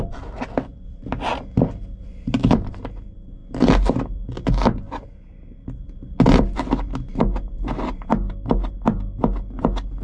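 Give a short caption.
Knife chopping food on a cutting board.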